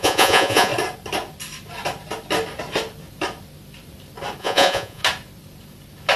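Hard plastic clicks, taps and rattles as the base of a BenQ XL2420T monitor is fitted onto its stand. A busy stretch of handling noise opens it, then scattered taps follow, with one sharp knock about four and a half seconds in and two more near the end.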